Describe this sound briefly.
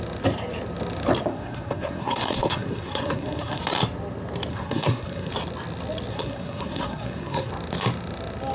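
A cat playing with a thin plastic toy frog on a wooden floor, making scattered sharp clicks and taps.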